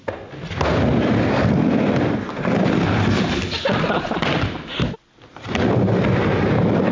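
Skateboard wheels rolling across a wooden bowl ramp, a loud, low rumble with a few sharp knocks. It breaks off for about half a second some five seconds in, then resumes.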